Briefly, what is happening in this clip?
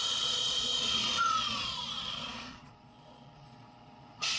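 CNC mini milling machine face-milling aluminium with a 50 mm face mill under flood coolant: a steady high-pitched cutting whine.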